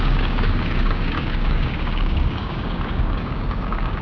Sound effects > Vehicles
toyota corolla
Car, field-recording, Tampere